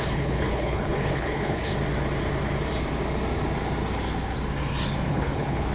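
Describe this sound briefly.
Volvo FE 300 rear-loader garbage truck's diesel engine idling steadily, a low even hum.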